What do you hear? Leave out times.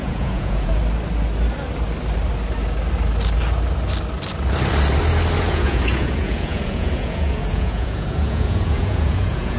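Street traffic.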